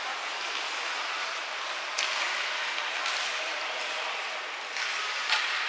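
Ice hockey game on a rink: a steady hiss of skates on the ice in a large hall, broken by a few sharp knocks, the loudest about five seconds in.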